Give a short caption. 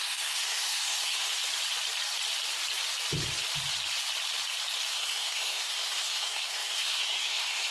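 Marinated chicken drumsticks sizzling steadily in hot oil in a frying pan, with a faint knock late on.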